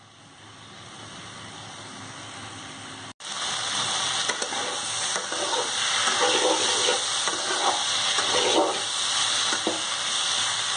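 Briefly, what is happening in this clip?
Soya chunks and potato pieces sizzling in oil in a metal kadai as the spiced masala is fried down.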